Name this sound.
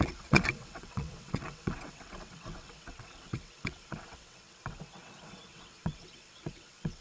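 fishing reel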